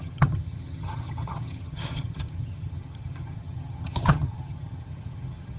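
Two sharp knocks about four seconds apart as the rubber roof molding strip is handled and set against the cardboard-covered bench, with faint rustling between them over a low steady hum.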